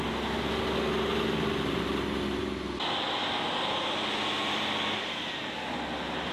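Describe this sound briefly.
Heavy Tatra off-road trucks' diesel engines running and revving as they crawl over rough ground, the engine pitch rising and falling through the gears.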